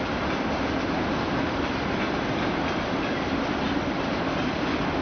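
ChS2T electric locomotive at the head of a passenger train, giving a steady hum and rush with no distinct knocks or squeals.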